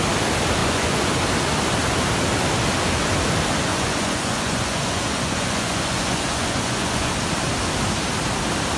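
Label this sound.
river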